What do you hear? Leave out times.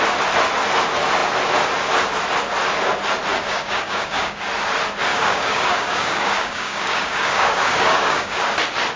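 Wet grout sponge scrubbing over a textured flagstone floor in quick back-and-forth strokes, stopping briefly a few times: wiping grout residue off the stones after grouting.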